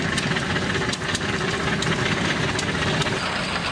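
Small steam locomotive running along the track, a steady mechanical noise with irregular sharp clicks. About three and a half seconds in, the sound changes suddenly to the running of vintage engines driving a hay press.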